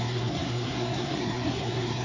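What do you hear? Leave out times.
Microbubble bath machine's pump running with a steady hum over a hiss of water.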